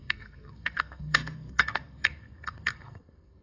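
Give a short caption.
Hard plastic clicking and tapping as stick-lids are pressed into a plastic popsicle mould.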